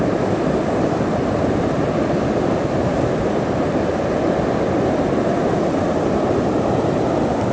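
Heavy pre-storm ocean surf breaking, a steady, even rush of noise without distinct single crashes.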